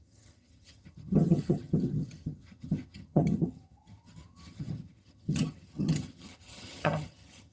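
Workshop handling noise from an old straight grinder's metal motor housing and a screwdriver on a wooden workbench: about a dozen irregular knocks and clunks, with a faint rising squeak near the middle.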